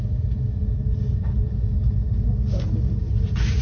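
Steady low background rumble, with a few faint ticks and a short rustle of plastic wrap near the end as hands come down on the shrink-wrapped cardboard mini LP sleeve.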